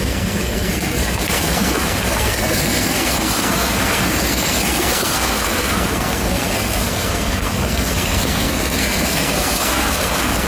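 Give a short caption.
Inland cargo barge passing on the river, its diesel engine a low, steady drone under the wash of water and wind on the microphone.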